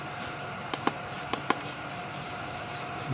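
Four short, sharp clicks in two quick pairs about half a second in, from buttons being pressed on the faceting machine's control keypad to change a setting, over a steady faint hum.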